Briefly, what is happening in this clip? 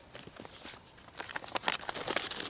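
Backpack zipper pulled open in several short runs, with a plastic map bag rustling as it is drawn out of the pack.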